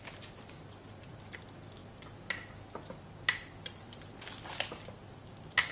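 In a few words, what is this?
rock sugar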